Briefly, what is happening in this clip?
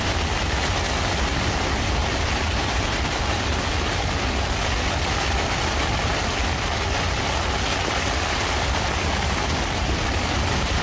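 Thunderstorm heard from inside a tent.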